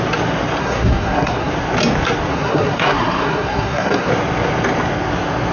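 A screwdriver clicking and scraping against the metal chassis of a tube radio as a stubborn replacement part is pried and pushed into place. There are a handful of sharp clicks, the loudest about three seconds in, over a steady background hum.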